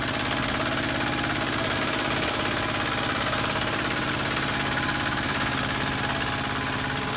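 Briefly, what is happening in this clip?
Kubota single-cylinder diesel engine of a two-wheel walking tractor running steadily while the tractor is driven through deep paddy mud.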